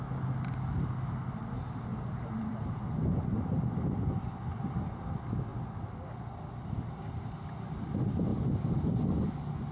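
Wind buffeting the microphone in two gusts, about three seconds in and again near the end, over a steady low hum.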